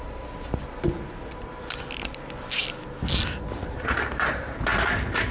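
Hand socket ratchet clicking in short runs, from about two seconds in, as an 8 mm airbox-lid bolt is turned loose.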